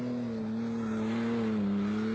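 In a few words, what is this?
SUV engine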